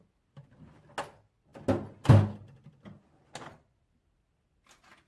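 A few knocks and clunks of metal tools or stock being handled and set down in a workshop, the two loudest about one and a half seconds in, then a cluster of lighter clicks near the end.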